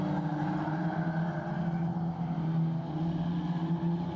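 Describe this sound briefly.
Several banger racing cars (old hatchbacks) racing round a shale oval, their engines running together in one steady drone that rises and falls slightly in pitch as they pass and pull away.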